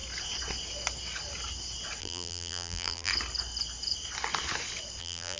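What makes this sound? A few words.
plastic bag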